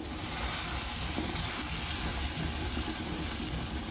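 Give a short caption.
Hot fat sizzling steadily in an aluminium saucepan as blended potato is stirred into the fried bacon and sausage with a wooden spoon, over a low rumble.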